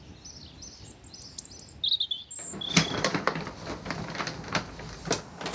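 Small birds singing in short, repeated high notes. A little under halfway through, this gives way to the crackling and rustling of a large folded paper map being opened out.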